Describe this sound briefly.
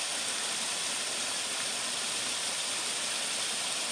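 Mountain stream tumbling over boulders in small cascades: a steady rushing of water, with a thin high-pitched band held above it.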